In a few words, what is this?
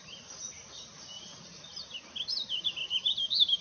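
songbird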